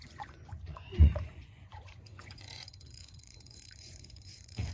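A small hooked fish splashing and thrashing at the water's surface beside an aluminium boat, followed about a second in by a dull thump, the loudest sound, and another low knock near the end.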